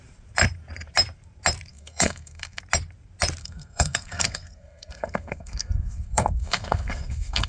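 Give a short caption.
Hammer striking stone with sharp, ringing clinks.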